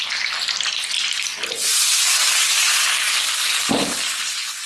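Food sizzling in a hot pan: a crackling sizzle that swells into a loud, steady hiss about two seconds in, then slowly fades, with one dull thud near the end.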